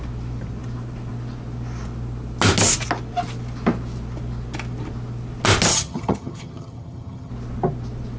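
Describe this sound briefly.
Pneumatic nail gun driving nails into a wooden box.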